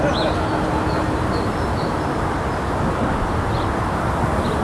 Soundscapes > Nature
2025 04 11 12H14 Le soler lac XY
Subject : Next to the lake in "Le soler". Date YMD : 2025 04 11 08h28 Location : Le soler France. Hardware : Zoom H2n XY Weather : Processing : Trimmed and Normalized in Audacity. Notes : Facing west.